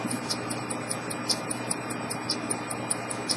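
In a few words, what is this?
wristwatch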